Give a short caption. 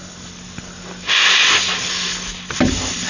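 Air hissing out of a punctured trailer tire through the nail hole.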